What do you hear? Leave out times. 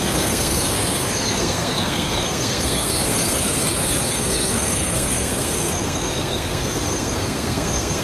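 Evening outdoor ambience by a forest pond.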